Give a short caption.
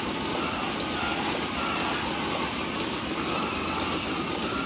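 Steady mechanical noise of a DeLaval milking parlour running, its vacuum system and milking units hissing.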